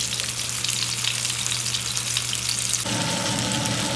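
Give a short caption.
Masala-marinated whole fish sizzling in shallow hot oil in a nonstick frying pan.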